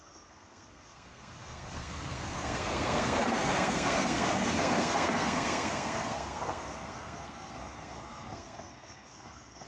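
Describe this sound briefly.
Insects chirping in a steady, high, pulsing trill.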